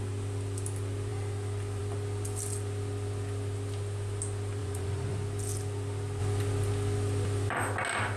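Pumpkin seeds dropped by hand onto a sticky nut-and-syrup mixture in a steel plate, giving a few faint light ticks over a steady low hum. About eight seconds in there is a short burst of metallic clinking against the steel plate, the loudest sound.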